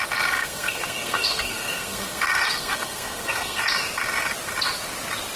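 Insects calling in short buzzy bursts, roughly one a second, with faint short high chirps over them.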